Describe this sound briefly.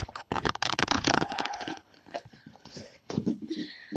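Plastic toys being handled: scattered clicks and knocks.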